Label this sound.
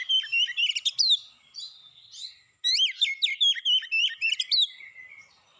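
magpie-robin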